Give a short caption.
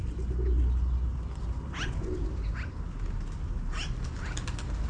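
Magpies calling: many short, sharp calls.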